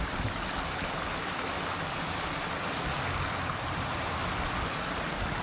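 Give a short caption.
Steady rush of a stream flowing through a tunnel under a highway, with a low rumble underneath.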